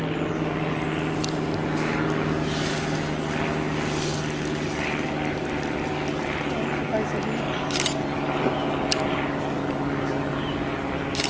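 Steady low drone of a distant engine, with a few single sharp clicks of camera shutters, mostly in the second half.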